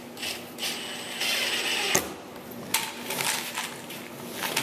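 A cordless drill runs briefly as it drives a screw into a wooden bottom plank. Sharp clicks and small rattles of screws follow as more are picked out of a plastic parts bin.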